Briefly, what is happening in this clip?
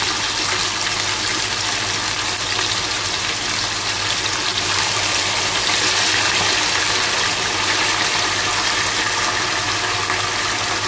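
Sliced meat sizzling in oil in a nonstick frying pan.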